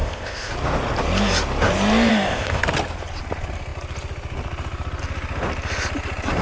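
Single-cylinder engine of a KTM 390 Adventure motorcycle working up a rocky climb, revving up and back down about one and a half seconds in, then chugging at low revs with a few knocks and scrapes as the bike goes over onto the rocks. The engine stops near the end, stalled as the bike drops.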